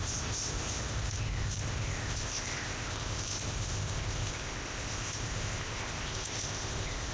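Outdoor ambience through a trail camera: a steady low hum, with scattered sharp clicks and a few faint, short, falling chirps.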